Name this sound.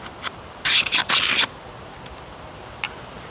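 ferro rod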